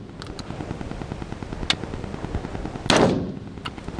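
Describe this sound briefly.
Smith & Wesson M&P15 AR-15 rifle: a few sharp metal clacks as it is handled.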